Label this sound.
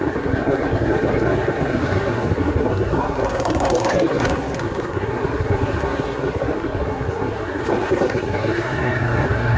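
motorcycle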